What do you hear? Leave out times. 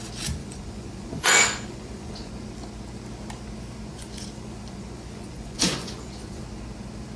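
Sharp clacks of a kitchen knife and utensils knocking against a lava-stone mortar as calamansi are cut and squeezed over it.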